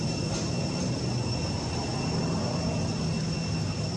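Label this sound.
rumble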